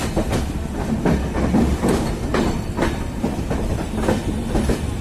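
Express passenger train running at speed, heard from its coach: wheels clattering over rail joints in irregular knocks over a steady rumble and rush of air.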